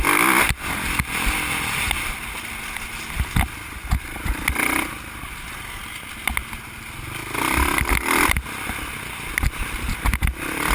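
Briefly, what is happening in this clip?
Dirt bike engine heard from the rider's helmet, opening up in three rising surges as the bike accelerates along the trail and dropping back between them. Sharp knocks and clatter come from the bike bouncing over the rough dirt.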